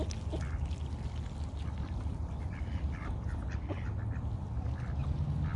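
Mallard ducks giving short quacks, several scattered through, over a steady low rumble.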